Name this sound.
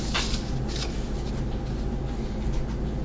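pen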